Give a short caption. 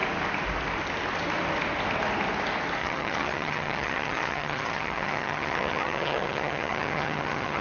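Audience applauding steadily, with voices calling out now and then over the clapping.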